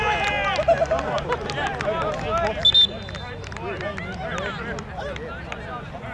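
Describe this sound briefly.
Players shouting across a football pitch.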